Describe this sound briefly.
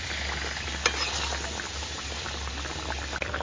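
Fish curry sizzling in a karai of hot oil tempered with nigella seeds.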